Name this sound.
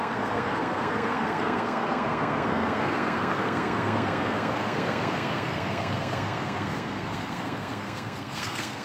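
road traffic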